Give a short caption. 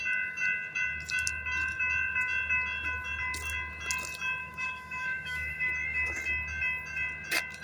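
Railroad grade-crossing warning bell ringing continuously with a fast, even repeat, over a low pulsing rumble.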